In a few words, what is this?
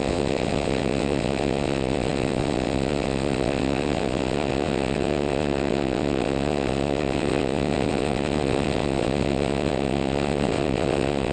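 waterfall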